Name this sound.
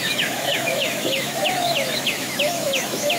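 bird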